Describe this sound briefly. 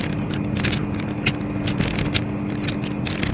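Typing on a computer keyboard: irregular key clicks, with a steady low electrical hum underneath.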